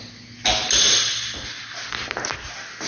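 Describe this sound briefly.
Irregular footsteps and light knocks on a hard laminate plank floor in an empty room, over a faint steady hum.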